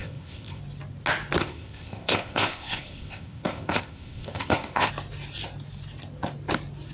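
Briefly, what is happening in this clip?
A deck of tarot cards shuffled by hand.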